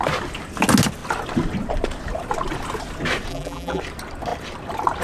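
Water lapping and trickling against a small fishing boat's hull, with one short loud knock about a second in.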